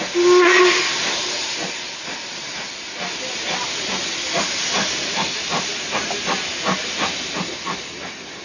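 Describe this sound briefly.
Steam locomotive LMS Jubilee 45596 Bahamas letting off steam.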